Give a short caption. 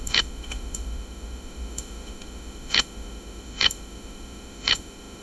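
Computer mouse button clicks: five single, sharp clicks at uneven intervals.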